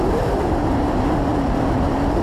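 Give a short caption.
Yamaha YZF-R6S sport bike's inline-four engine running at a steady cruise, heard from on board. Its note eases slowly lower.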